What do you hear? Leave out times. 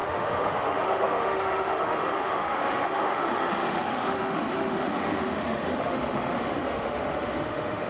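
Diesel engine of an HST (Class 43) power car, with the rumble of the train moving along the track.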